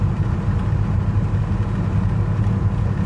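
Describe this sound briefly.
Inside the cab of a 1995 Dodge Ram with the 5.9-litre Cummins 12-valve turbo-diesel, cruising at highway speed: a steady, low engine drone mixed with road noise.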